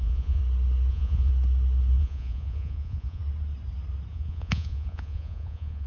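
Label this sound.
volleyball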